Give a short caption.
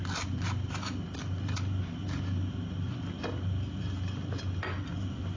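Table knife scraping and spreading across crunchy toasted bread, a run of short scratchy strokes with a few sharper clinks of the knife against the plate, over a steady low hum.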